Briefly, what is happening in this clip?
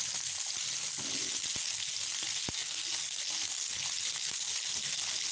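Whole small shallots sizzling in hot oil in a clay pot, a steady high hiss.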